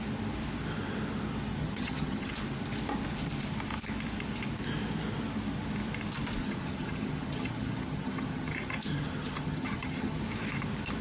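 A cat scrabbling about on a wooden rocking chair with a woven cane seat while playing with a ribbon: scattered light scratches, clicks and rustles of claws on the cane and wood and the ribbon moving, with a couple of sharper clicks about four and nine seconds in.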